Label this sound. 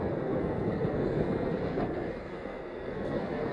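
wind noise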